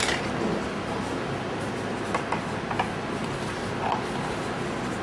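Room tone: a steady hiss with a few faint, short clicks spread through it.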